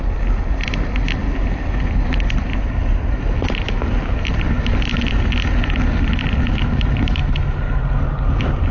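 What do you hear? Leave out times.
Steady low rumble and rustle from a GoPro Hero 8 sliding along a taut jute twine line.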